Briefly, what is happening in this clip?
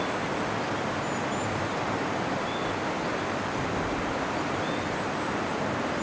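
Steady outdoor rushing background noise.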